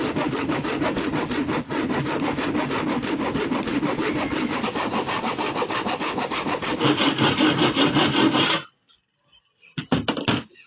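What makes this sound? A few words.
hand saw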